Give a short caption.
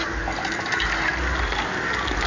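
Thick dal poured from a steel pot into a steel bowl, a steel spoon scraping and tapping against the metal in a run of small ticks and scrapes.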